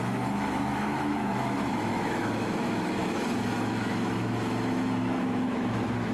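Monster truck engine running loud, its pitch shifting up and down several times.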